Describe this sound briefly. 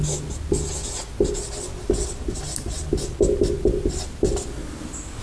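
Marker pen writing on a whiteboard: a faint, irregular run of short strokes and light taps as a line of words is written out.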